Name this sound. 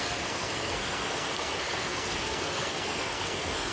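rain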